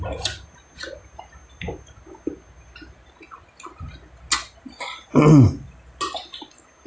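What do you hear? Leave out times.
Close-up eating sounds of a man eating rice and beef by hand: scattered wet chewing and lip-smacking clicks.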